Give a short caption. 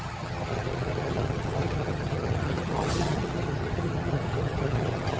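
Volvo B7TL bus's six-cylinder diesel engine thrashing hard under power, heard from inside the passenger saloon.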